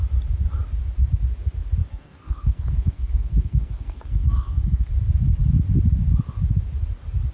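Wind buffeting the microphone in uneven low gusts, with insects chirping in a fast, high-pitched pulsing chorus from the tussock grass.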